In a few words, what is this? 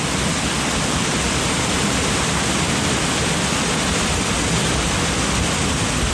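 weir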